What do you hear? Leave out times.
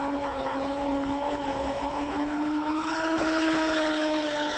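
Car engine held at high, steady revs while the rear tyres spin and squeal in a burnout.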